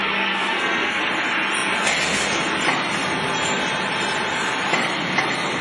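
Steady, loud workshop machinery noise with a low hum, broken by a few light clicks.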